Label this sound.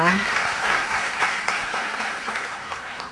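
applause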